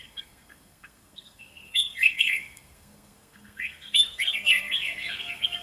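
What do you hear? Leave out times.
Two caged red-whiskered bulbuls counter-singing.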